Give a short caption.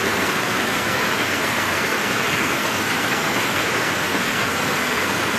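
Waterfall rushing steadily.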